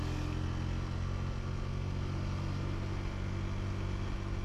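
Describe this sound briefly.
Honda CG125's single-cylinder four-stroke engine and exhaust running under way, the revs climbing and dropping back several times as the bike accelerates and slows.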